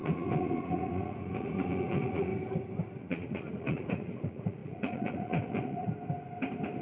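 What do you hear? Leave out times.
Electric multiple-unit local train running past: its wheels click steadily over the rail joints over a rumble, with a steady whine from the train.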